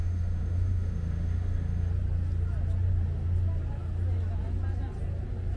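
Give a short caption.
Busy street ambience: passers-by talking over a steady low rumble of traffic.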